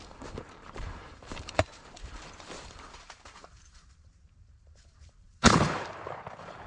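Footsteps crunching through dry grass and leaf litter, a pause, then a single loud shotgun blast a little past five seconds in, its report trailing off over about a second.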